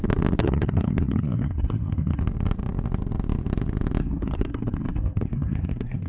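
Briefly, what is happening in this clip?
SpaceX Falcon Heavy's 27 Merlin engines in ascent, heard from about three miles away: a loud, deep, steady rumble shot through with rapid crackling.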